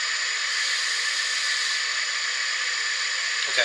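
Wood lathe running at low speed, a steady whirring hiss with a faint high whine.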